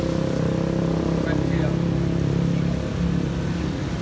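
A motor vehicle engine idling steadily nearby, over the hiss of rain falling on wet pavement.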